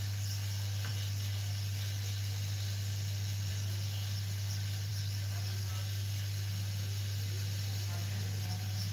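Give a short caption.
Hot air rework station blowing steadily onto a phone circuit board: a constant airflow hiss over a strong, steady low hum.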